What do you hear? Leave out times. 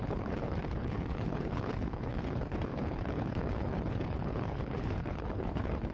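Heavy wind buffeting on a GoPro microphone from a Harley-Davidson motorcycle at highway speed, with the V-twin engine humming steadily underneath.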